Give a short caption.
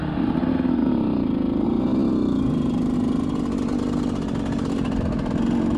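Dirt bike engines revving up and down as they are ridden through the gears, several engines at once. Their pitch rises and falls again and again.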